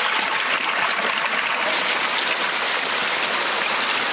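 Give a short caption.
Scattered soft clicks and snaps of raw quail being handled and cleaned by hand.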